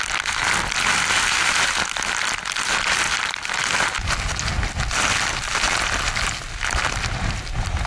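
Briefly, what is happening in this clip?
Typhoon-driven waves crashing against a harbour wall with strong wind, a steady rush of surf and gusts.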